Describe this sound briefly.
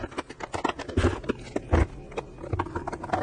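Scattered clicks and knocks of hand work on a plastic-bodied Singer Simple sewing machine.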